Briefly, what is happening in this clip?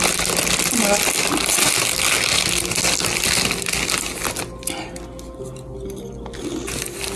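Crinkly plastic snack bag rustling and crackling as it is handled close to the microphone.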